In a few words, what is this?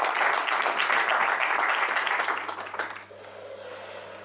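applause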